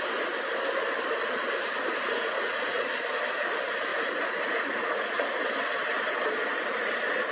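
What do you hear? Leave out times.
Several Caterpillar hydraulic excavators working together, their diesel engines and hydraulics making a steady drone.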